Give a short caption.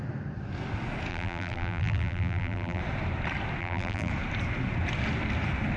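Ice hockey play: skates scraping the ice, with sharp clacks of sticks and puck scattered through.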